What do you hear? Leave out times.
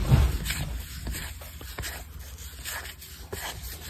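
Baseball trading cards slid one by one off the front of a hand-held stack and onto the back: a run of soft papery slides and flicks.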